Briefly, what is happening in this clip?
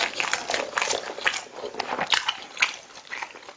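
Close-miked chewing of a soft meatball and sauced spaghetti, with wet mouth smacks and many quick clicks.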